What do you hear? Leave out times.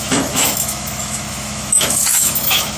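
Rollback tow truck's engine idling steadily, with short metallic clanks and rattles of chains and hooks being handled a few times.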